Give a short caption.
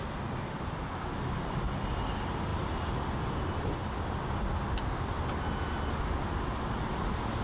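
Steady low rumble of vehicles and road traffic, with a few faint sharp clicks.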